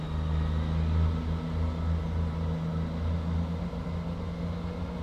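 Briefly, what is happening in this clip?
Diesel multiple unit's engines droning steadily as the train draws away along the platform, the sound fading as it recedes.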